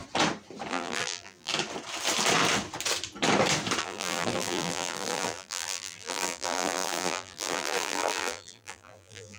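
Plastic packaging crinkling and rustling in irregular bursts as small packaged items are handled, dying down near the end.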